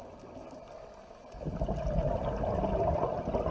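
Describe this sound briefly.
A scuba diver breathing through a regulator underwater.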